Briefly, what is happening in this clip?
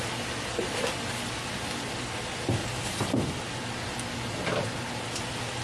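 A few light knocks and clatters of spice containers being picked up and set down by hand.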